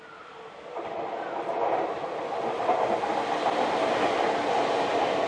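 Two Tokyu electric commuter trains, an 8500-series and a 9000-series, running side by side on parallel tracks. Their wheel and rail noise builds from about half a second in as they reach and pass close by, then holds loud and steady.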